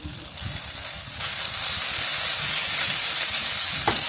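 Tomato, onion and courgette sauce frying in a non-stick pan as mackerel is added and stirred in with a spatula. The sizzle turns much louder about one and a half seconds in, with the spatula scraping underneath.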